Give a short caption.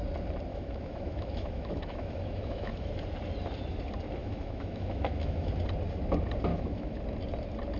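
Boat on its trailer being towed slowly down a gravel road.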